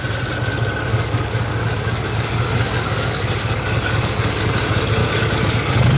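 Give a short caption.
1959 Harley-Davidson FLH Duo Glide's 74 cubic inch Panhead V-twin running, with a steady low throb.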